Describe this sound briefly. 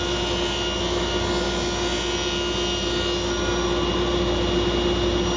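Table saw running with a steady whine, ripping a thin strip off a cedar board.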